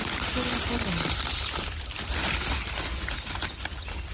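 Dry leaf litter on the forest floor rustling and crackling as it is handled and stepped on, with sharp crackles that are densest in the first second and then thin out.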